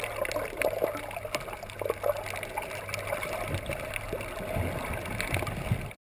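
Water gurgling and sloshing around a snorkeler's camera, with scattered small clicks and a low steady hum underneath; the sound cuts off abruptly near the end.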